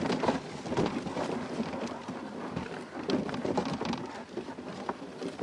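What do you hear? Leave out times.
Canoe hull scraping over gravel and stones as it is dragged by the bow into the creek, with footsteps crunching on the rocks.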